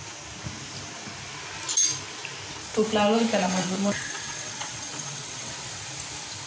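Gulab jamun dough balls frying in hot oil in a kadhai: a steady sizzle, with a short clink a little over one and a half seconds in. A brief voice sounds for about a second, a little past two and a half seconds in.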